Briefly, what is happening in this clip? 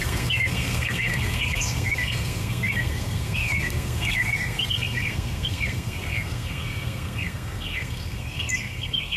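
Many small birds chirping and singing in quick, overlapping calls over a steady low background rumble of open-field ambience.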